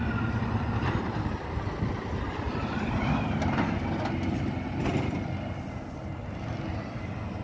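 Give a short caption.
Diesel semi tractor-trailer approaching and passing close by.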